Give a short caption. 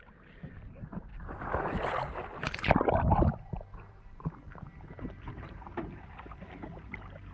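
Water sloshing and slapping around a small boat.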